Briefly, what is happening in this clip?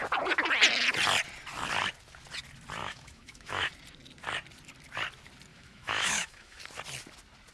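Blue-and-yellow macaws giving a series of harsh squawks.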